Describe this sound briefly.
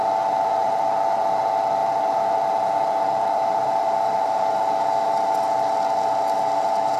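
Maja flake ice machine running: its Bitzer Type 1 open-drive refrigeration compressor on a 750 W single-phase motor and the drum drive give a loud, steady drone.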